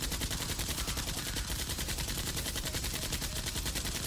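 Rapid automatic gunfire: one long continuous burst of evenly spaced shots that cuts off suddenly at the end.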